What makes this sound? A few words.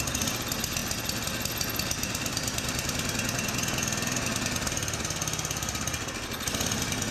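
snowblower engine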